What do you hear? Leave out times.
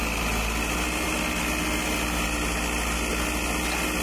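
Caterpillar 424B backhoe loader's diesel engine running steadily while the backhoe arm digs.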